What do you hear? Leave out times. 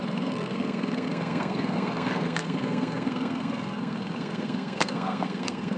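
Small outboard motor running steadily as the boat moves along trolling.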